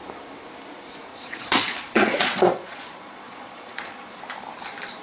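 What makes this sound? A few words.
cat toy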